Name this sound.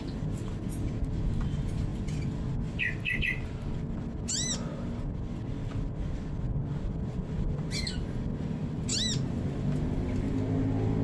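sunbird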